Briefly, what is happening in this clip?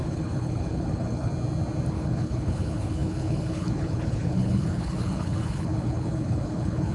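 Steady low rumble with a faint constant hum, like a motor vehicle running.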